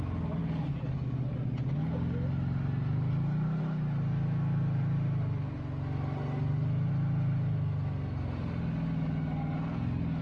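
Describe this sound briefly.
Side-by-side UTV engine heard from the cab while driving, the revs rising and falling again and again as the throttle is worked.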